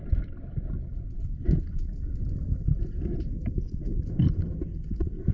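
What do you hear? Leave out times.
Muffled sound of moving water around a camera in the water: a low continuous rumble and gurgle, with many scattered small clicks and knocks.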